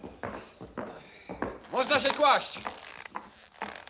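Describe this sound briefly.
Footsteps and irregular knocks on the wooden floor and bunks of a barracks, with shuffling and rustling, from a film soundtrack.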